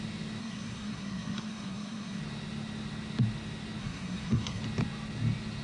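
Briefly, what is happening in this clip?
Steady low hum with a faint high whine, the running noise of an old camcorder recording.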